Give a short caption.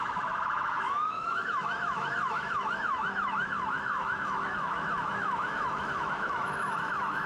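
London Fire Brigade emergency siren on a rapid yelp.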